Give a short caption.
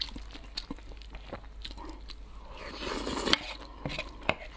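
Close-miked eating of stir-fried wide starch noodles with egg: wet chewing and mouth clicks throughout, with a few longer slurps of noodles spread through.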